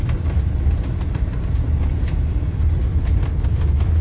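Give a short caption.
Steady low rumble of a large motorhome driving along, engine and road noise heard from inside the cab.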